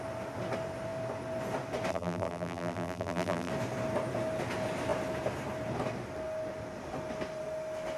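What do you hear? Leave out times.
Odakyu 8000 series electric train (car 8109, field-chopper control) running at speed on jointed rail. The wheels click over rail joints at uneven intervals, over a steady whine and a rumble.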